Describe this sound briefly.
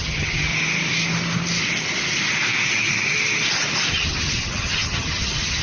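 Steady hiss of water from a garden hose spray nozzle beating on a plant's root ball and a glass table top, washing potting soil off the roots.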